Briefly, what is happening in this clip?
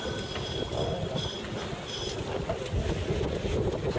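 Sailing keelboat under way: wind buffeting the microphone over the rush of water along the hull, with a few sharp knocks.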